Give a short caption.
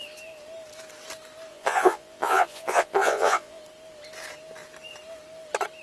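Minelab SDC 2300 metal detector's steady threshold hum, a single held tone with a slight warble, while a hand scoop scrapes into gravelly soil several times.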